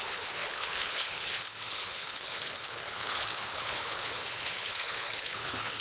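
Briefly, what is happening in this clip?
Dry elbow macaroni pouring out of a plastic packet onto a plate.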